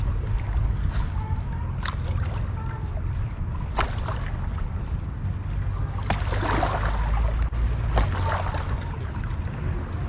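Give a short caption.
Wind rumbling on the microphone.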